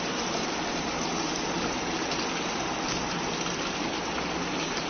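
Masala gravy boiling in a steel pot on a gas stove: a steady, even hiss.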